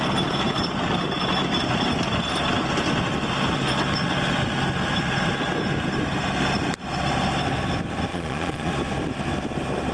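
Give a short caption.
Daewoo Solar 55V midi excavator's diesel engine running steadily under load while the machine travels and turns on its tracks.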